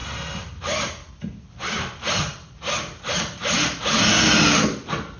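A series of short scraping strokes, about two a second from about half a second in, ending in one longer, louder stroke near the end: a tool being worked back and forth against a workpiece.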